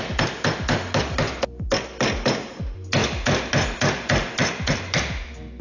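Quick metallic hammer taps on a flathead screwdriver set in the track of a Turbosmart blow-off valve's collar, knocking the collar loose. They come in runs of about four taps a second, with two short pauses and a last pair of taps near the end.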